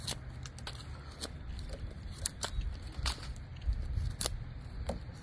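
Scandi-ground bushcraft knife blade chopping and cutting into the bark and wood of a log, a series of sharp, irregularly spaced cracks as the edge bites in and chips break away.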